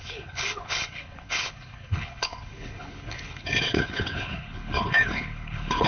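An aerosol brake cleaner is sprayed in about five short hissing bursts onto a drum-brake backing plate and wheel hub. Several light metallic clinks and knocks follow.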